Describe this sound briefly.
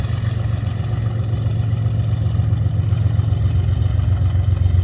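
Diesel locomotives at the head of a loaded coal train running past, a steady low engine drone that grows louder as they come close.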